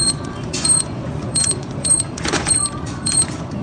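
Ingenico card-reader keypad at a store checkout beeping once per key press as a phone number is entered: about six short, high beeps, roughly one every two-thirds of a second.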